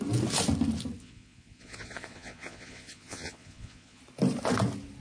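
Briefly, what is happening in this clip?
Dry coconut husks and palm fronds rustling and knocking as they are handled in a wire-mesh cage.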